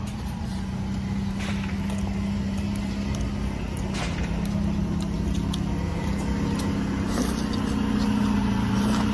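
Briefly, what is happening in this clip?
A steady low motor-like hum that wavers a little in pitch, with scattered light clicks of chopsticks against a steel pot and ceramic bowls.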